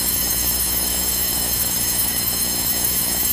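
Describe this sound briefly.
Steady electrical hum and buzz over a faint hiss, unchanging throughout: the background noise of an aircraft audio feed during cruise, with the radio silent.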